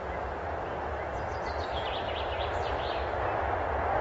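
Distant 2M62U twin-section diesel locomotive hauling a freight train, its rumble growing steadily louder as it approaches. About one and a half seconds in, a small bird sings a short run of quick high chirps.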